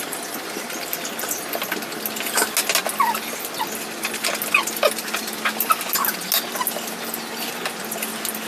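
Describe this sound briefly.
Eating sounds: quiet chewing and mouth noises, with scattered clicks of spoons against ceramic bowls and plates.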